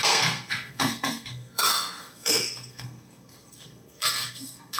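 Metal teaspoons scraping and knocking against plates while cutting parotta, about half a dozen short sharp scrapes, unevenly spaced.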